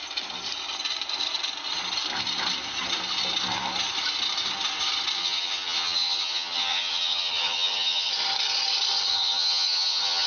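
A bicycle wheel driving a belt to a tubewell pump's pulley, spinning with a steady whirring, rubbing noise. It grows louder as it speeds up, and a steady hum settles in about halfway through.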